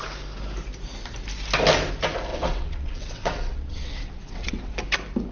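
Scattered clicks, shuffles and knocks from a small dog and a person moving about on a hard floor, with a louder rustling knock about two seconds in, over a steady low hum.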